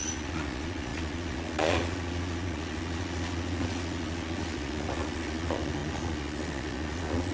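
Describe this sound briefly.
Screwdriver and hands working the plastic side panel of a Bajaj Pulsar NS200: scattered sharp clicks and knocks.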